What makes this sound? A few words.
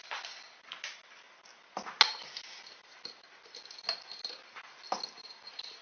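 glass jar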